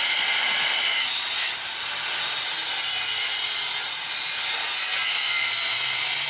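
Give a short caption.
Angle grinder with a cut-off wheel cutting through the car's steel front structure.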